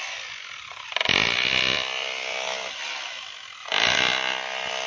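DeWalt rotary hammer drill boring into a concrete roof slab, in two long loud bursts: one starting about a second in, the other about three and a half seconds in, with quieter running between.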